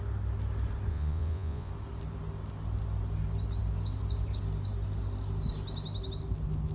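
A small songbird singing: a quick run of short, high, falling chirps about three and a half seconds in, ending in a fast trill. A steady low rumble of outdoor background noise runs underneath.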